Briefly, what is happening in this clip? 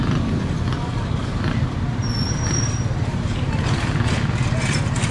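Street traffic ambience: a small motorcycle engine, such as a tricycle's, running with a steady low hum.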